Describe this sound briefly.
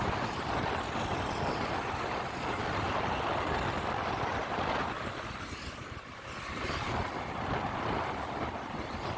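Motorcycle riding noise heard from the rider's seat.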